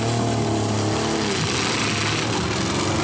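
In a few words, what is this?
car engine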